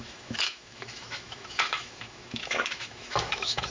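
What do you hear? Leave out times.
Clicks and light knocks of a spinning reel's metal and plastic parts being handled and fitted together.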